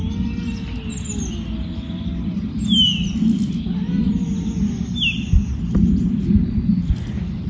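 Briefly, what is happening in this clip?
Small songbirds chirping and twittering in short falling calls, over a steady low rumble.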